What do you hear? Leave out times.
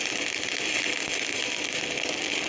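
Stick-welding arc crackling steadily as a 4 mm electrode burns at about 160 A on an Arc200 inverter welder, with a few sharper pops along the way.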